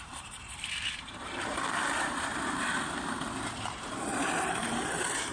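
Skateboard wheels rolling over rough concrete: a rolling noise that comes in about a second in, swells as the board passes close, and fades near the end.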